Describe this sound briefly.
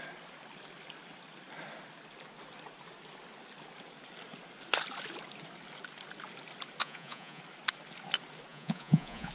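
Small stream water running steadily.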